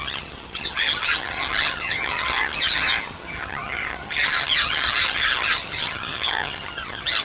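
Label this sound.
bird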